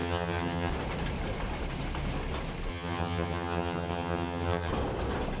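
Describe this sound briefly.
Bulldozer working: its diesel engine runs steadily with heavy mechanical noise, swelling and easing.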